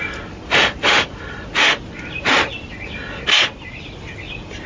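Five short, sharp puffs of breath over about three seconds, blowing dust off a dirty solar-powered fan.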